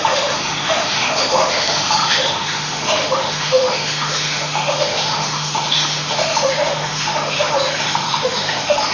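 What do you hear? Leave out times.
Sand hoppers (Talitrus saltator) swarming over a terrazzo floor: a dense, irregular pattering of tiny ticks as they jump and land, over a steady low hum.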